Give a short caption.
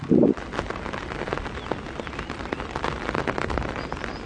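Steady rain falling on grass, puddles and wet ground close to the microphone, a dense haze of small drop ticks.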